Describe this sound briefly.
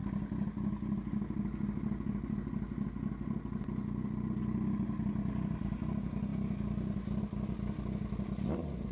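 Yamaha YZF-R6S 600 cc inline-four sport bike idling through an RLS stainless shorty slip-on exhaust.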